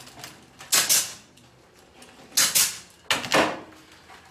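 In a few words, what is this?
C-ring gun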